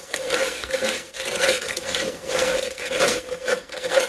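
Cement All mix being stirred in a plastic mixing cup, the stirrer scraping and rubbing around the cup in rough strokes about twice a second. A faint steady hum runs underneath.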